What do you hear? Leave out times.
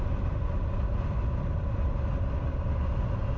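Semi truck driving at steady highway speed: a continuous low drone of engine and road noise with a thin steady whine over it, unchanging throughout.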